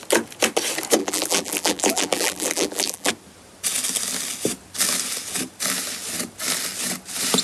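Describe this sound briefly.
Hands pressing, poking and kneading slime: a dense, irregular run of sticky clicks and small pops as air pockets burst and fingers pull free of the surface.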